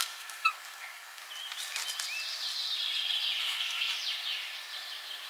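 Eurasian sparrowhawk landing at its nest: a brief flutter of wings and twigs at the start, then thin, high, wavering bird calls that swell for a few seconds and fade.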